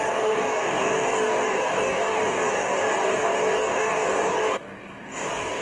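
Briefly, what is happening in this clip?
Steady background hiss with a faint hum, a recording's noise floor with no other sound.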